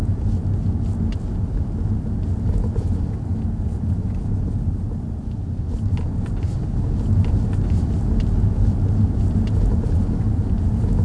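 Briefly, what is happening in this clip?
Steady low rumble of a car heard from inside the cabin as it drives slowly up to a stop.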